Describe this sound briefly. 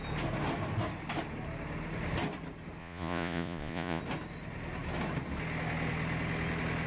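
JCB backhoe loader's diesel engine running steadily.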